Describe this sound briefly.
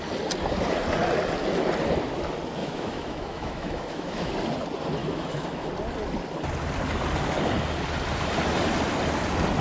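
Small waves washing and splashing against the rocks of a jetty.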